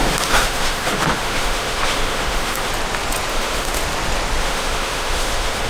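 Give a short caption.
Leaves crinkling and rustling in the hands as a stuffed fish is wrapped in a leaf parcel and tied, with irregular sharp crackles over a steady rushing background noise.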